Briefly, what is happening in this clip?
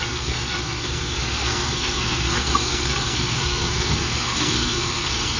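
Bathroom sink faucet running steadily, the stream splashing over a silicone body scrubber and hands as it is rinsed and into the basin.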